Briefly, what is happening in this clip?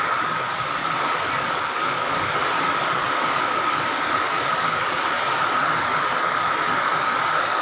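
Heavy rain pouring down, a steady hiss that holds without let-up.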